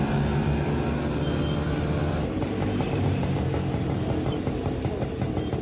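Road traffic noise: vehicle engines running steadily, starting abruptly after a click.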